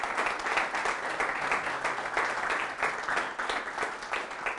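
Audience applauding: many people clapping together in a dense, continuous patter.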